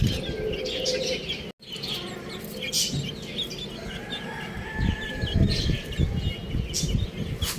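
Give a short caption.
Young chicks peeping, many short high chirps overlapping. Several loud bursts of low noise cut in.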